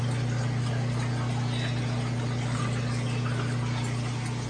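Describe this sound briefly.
Saltwater reef aquarium running.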